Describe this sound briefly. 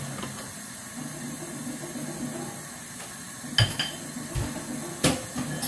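Kitchen clatter of a saucepan lid and a glass bowl.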